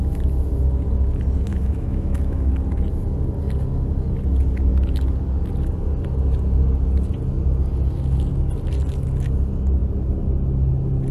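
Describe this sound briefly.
Wind buffeting the microphone as a steady low rumble.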